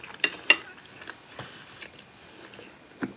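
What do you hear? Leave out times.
A few light clicks of chopsticks against a plate of noodles.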